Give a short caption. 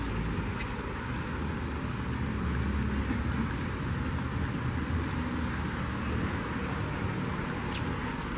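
Steady outdoor road-traffic noise with a low rumble, with a few faint light ticks from sandal footsteps on pavement.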